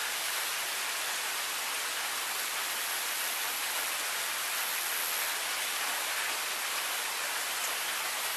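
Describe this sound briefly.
Steady rain falling, an even hiss.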